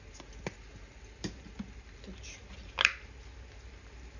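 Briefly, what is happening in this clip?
Potatoes frying in oil in a pan with a steady sizzle, and a few sharp clicks and knocks over it.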